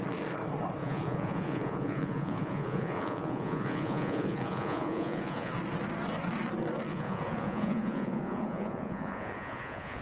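Panavia Tornado GR4 jet noise from its two RB199 turbofans as it flies overhead: a loud, steady, dense rumble that eases off slightly near the end as the aircraft draws away.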